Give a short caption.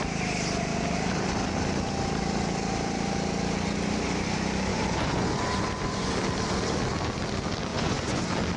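Rental go-kart running hard around a track, heard from onboard: its drive note rises and falls repeatedly as the kart accelerates and slows, over a steady hum and a haze of running noise.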